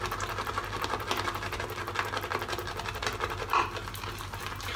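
Blonde boar shaving brush whisking shaving soap into lather in a bowl: a fast, even swishing and ticking of wet bristles against the bowl, with one sharper knock about three and a half seconds in.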